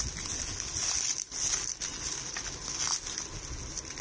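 Gift packaging crinkling and rustling as it is handled during unwrapping, with a few sharp clicks.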